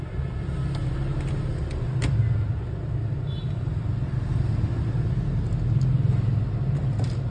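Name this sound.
fuser unit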